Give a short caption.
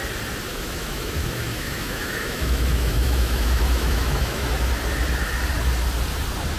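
Steady rush of running water from a rocky stream and small waterfalls.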